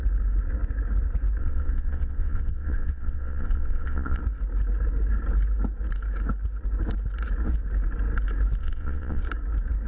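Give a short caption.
Mountain bike climbing a gravel track: a steady low rumble of wind and riding vibration on the camera's microphone, with scattered clicks and crunches from the tyres and bike on loose gravel.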